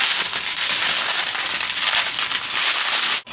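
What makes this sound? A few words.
plastic wrapping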